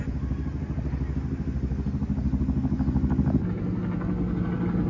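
A motor vehicle's engine running steadily with a low, rapid throb; its tone shifts slightly about three and a half seconds in.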